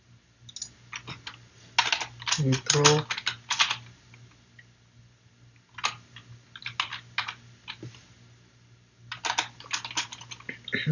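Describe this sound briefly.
Typing on a computer keyboard.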